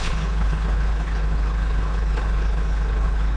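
Car engine idling steadily, low and even, after a short whoosh at the very start.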